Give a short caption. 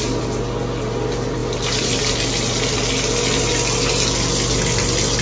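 Bathtub tap running, its stream pouring onto a cat in a mesh bathing bag and splashing into the tub.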